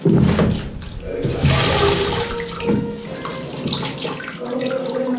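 Grout sponge float being dunked and rinsed in a grout-washing bucket of water and pushed against its wringer grid: water sloshing and splashing. There is a sudden heavy splash just after the start and another long splash about two seconds in.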